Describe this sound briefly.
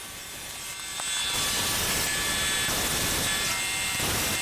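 CNC plasma cutting table at work.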